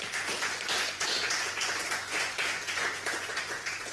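A small seated audience applauding, thinning out toward the end.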